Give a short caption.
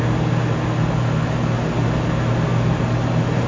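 A steady low machine hum under an even hiss, unchanging throughout.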